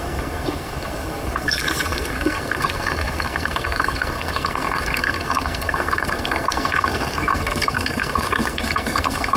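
Brewed coffee trickling and dripping from a pour-over dripper into a glass server. Starting about one and a half seconds in, it becomes a steady rapid patter with a light glassy ring.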